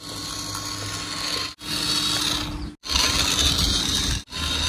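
A radio-controlled toy vehicle's small electric motor and plastic gearbox whirring steadily with a low hum. The whir breaks off abruptly three times.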